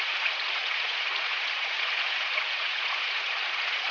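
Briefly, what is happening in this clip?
Shallow, rocky forest stream running over stones and a small step, a faint, steady rush of water.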